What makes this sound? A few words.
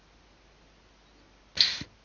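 noise burst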